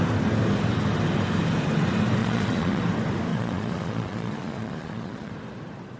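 Road traffic ambience: a steady rumble of vehicles that fades out over the last few seconds.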